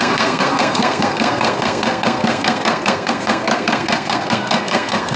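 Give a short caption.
Two metal spatulas chopping ice cream mix on the chilled steel cold plate of a Thai rolled ice cream stall.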